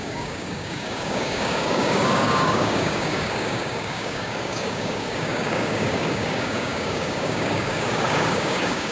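Ocean surf breaking on a beach, with wind buffeting the microphone. The wash swells louder about two and a half seconds in and again near the end.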